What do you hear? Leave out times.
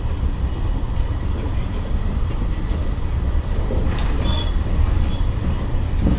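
Electric commuter train running along the track, heard from inside the passenger car: a steady deep rumble of wheels and running gear with an even hiss of rolling noise.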